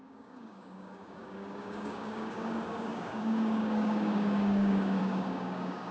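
A vehicle passes, its noise swelling to a peak about five seconds in and then easing off, with a steady hum running through it.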